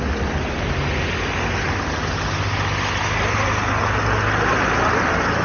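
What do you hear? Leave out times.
A vehicle engine running.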